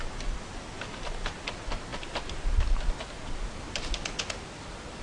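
Computer keyboard typing: irregular single key clicks, with a quick run of keystrokes a little past three and a half seconds in. A low dull bump comes about two and a half seconds in.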